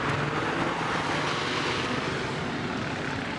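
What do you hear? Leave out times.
A column of motorcycles riding past one after another, their engines running loudly and steadily.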